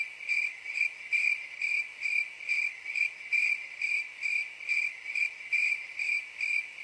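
Cricket chirping in a steady rhythm, a little over two short chirps a second at one unchanging pitch.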